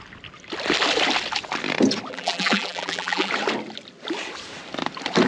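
Water splashing in irregular bursts at the surface beside a boat as a small hooked pike is brought in, with a short lull about four seconds in.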